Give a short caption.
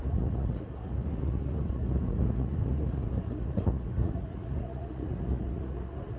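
Mumbai suburban local train running, heard from inside the carriage: a steady low rumble and rattle of the wheels on the track.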